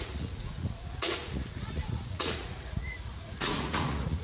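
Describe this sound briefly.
A marching band's bass drum struck in a slow, steady beat.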